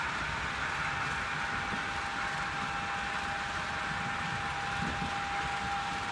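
Model railway freight wagons rolling past close by: a steady rush of small metal wheels running on the rails, with a thin steady whine throughout.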